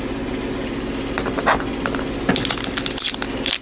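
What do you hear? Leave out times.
Foil mystery-pin pouch crinkling and tearing as it is worked open by hand.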